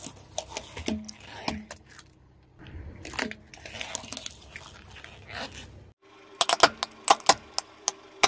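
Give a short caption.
A car tyre rolling slowly over plastic objects and crushing them. First comes a dense run of crackling and crunching as liquid-filled plastic syringes break. After a brief drop, a string of loud, separate sharp cracks follows as plastic toy whistles snap under the tread.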